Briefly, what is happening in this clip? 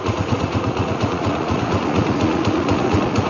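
Honda CG125's single-cylinder four-stroke engine running steadily at idle with an even rhythmic beat while its carburetor is adjusted. A new carburetor insulator means the intake is no longer drawing in air, so the engine holds its idle.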